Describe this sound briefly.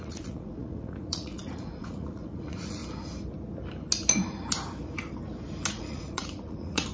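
Close mouth sounds of eating and drinking: quiet sipping through a straw.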